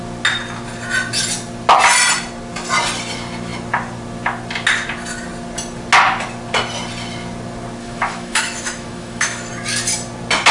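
Chef's knife chopping and scraping garlic on a plastic cutting board: irregular separate knocks and scrapes rather than a fast chopping rhythm, the loudest about two seconds in, about six seconds in and near the end.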